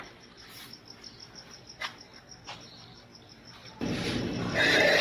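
A faint, fast, evenly paced high-pitched chirping, with a few light taps. About four seconds in, a much louder rasping noise starts and grows.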